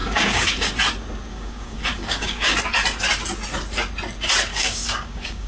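Great spotted woodpecker pecking at peanuts in a mesh feeder: irregular short, dry taps in small clusters, the loudest right at the start.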